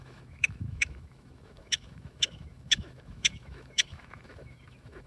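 A person clucking with sharp tongue clicks, about two a second, to urge a trotting pony on; seven clicks in all, stopping about three and a half seconds in.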